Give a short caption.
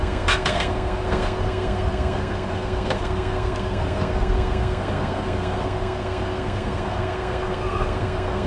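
Diesel engines of a Cat log loader and a Kenworth log truck running steadily as the loader sets a big log onto the truck's bunks.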